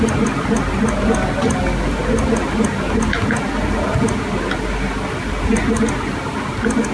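Soft ticks of typing on a Samsung Galaxy Note's touchscreen keyboard, a quick run of key presses, about four a second, with a brief pause about four and a half seconds in.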